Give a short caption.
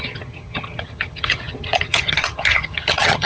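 Foil Pokémon booster pack wrapper crinkling as it is handled and cut open with scissors: sharp crackles and snips in several short clusters.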